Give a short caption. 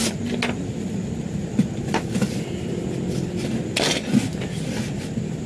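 Hands handling black electrical tape and small parts on a tabletop.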